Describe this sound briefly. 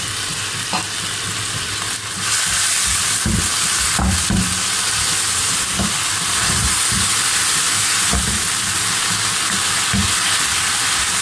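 Soaked, drained moong dal frying in oil in a non-stick frying pan.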